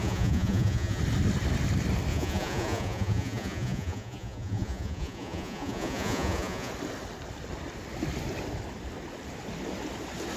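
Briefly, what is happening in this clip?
Small sea waves washing up onto a sandy shore.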